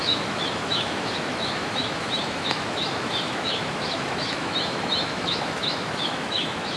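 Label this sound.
forest ambience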